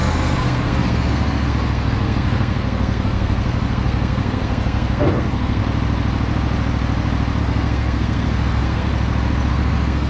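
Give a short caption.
Wood-Mizer LT40 band sawmill running steadily.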